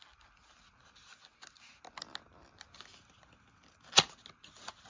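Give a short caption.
Cardboard box and plastic packaging handled by hand.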